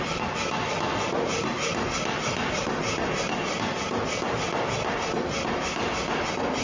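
Power hammer striking a steady, rapid run of blows, about four a second.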